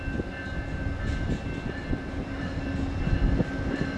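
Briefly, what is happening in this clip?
VIA Rail GE P42DC diesel locomotive running in along the station track with its passenger train.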